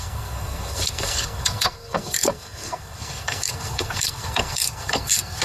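Irregular sharp metallic clicks and clinks from a 3/8-drive socket tool with a long extension and a 10 mm deep socket, fitted onto and loosening a sensor's hold-down bolt. The clicks fall singly, not in a rapid run, over a low steady hum.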